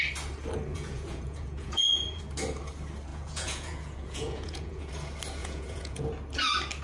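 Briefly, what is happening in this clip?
Senegal parrot chewing and cracking thin wooden sticks with its beak.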